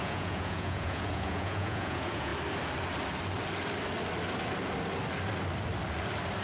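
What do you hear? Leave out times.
Many demolition derby cars' engines running and revving together, a loud, continuous din that stays steady without distinct crashes.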